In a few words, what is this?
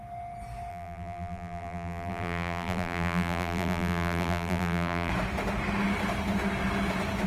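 railway crossing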